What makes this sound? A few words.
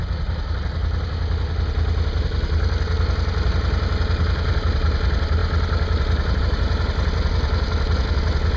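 ATV engine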